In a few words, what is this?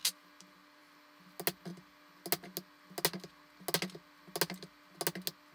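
tapping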